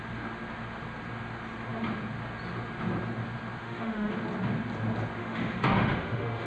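Room noise with a steady low hum, and a single knock about five and a half seconds in.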